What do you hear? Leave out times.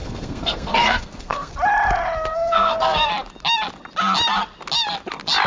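A flock of chickens, hens and roosters, clucking and squawking, many short calls overlapping, some sliding in pitch.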